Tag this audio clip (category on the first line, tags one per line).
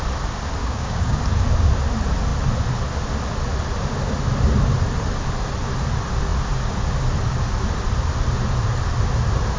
Soundscapes > Nature
natural-soundscape
phenological-recording
nature
alice-holt-forest